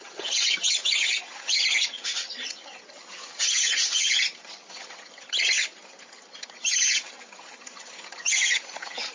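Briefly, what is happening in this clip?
A budgerigar chick being spoon-fed.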